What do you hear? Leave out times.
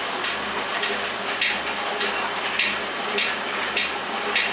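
Rhodes metal shaper running on a cut.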